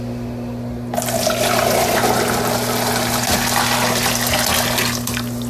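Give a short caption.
Hot chicken broth poured through a plastic colander into a bowl in the sink.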